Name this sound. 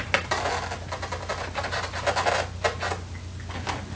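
marker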